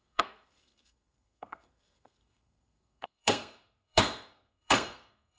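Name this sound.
hammer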